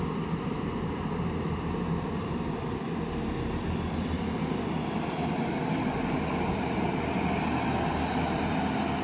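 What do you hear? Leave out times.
Tata Hitachi crawler excavator's diesel engine running steadily under load as it digs and swings a full bucket of earth.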